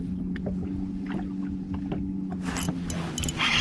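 Bow-mounted electric trolling motor humming steadily, with a few light clicks. Near the end a spinning reel is cranked as a crappie is hooked.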